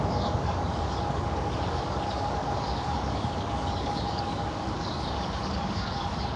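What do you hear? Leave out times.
Horse cantering in a sand arena.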